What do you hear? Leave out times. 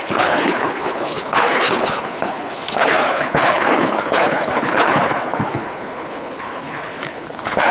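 Fireworks and firecrackers going off, many sharp bangs and pops over a continuous crackle of explosions.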